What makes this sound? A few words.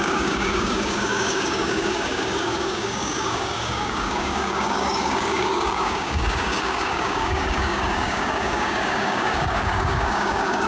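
model train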